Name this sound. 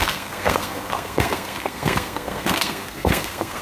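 footsteps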